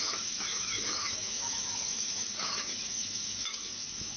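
Sliced onions sizzling in hot oil in a metal pressure cooker as a spoon stirs them, the onions being sautéed until brown. A few clicks of the spoon against the pot come near the end.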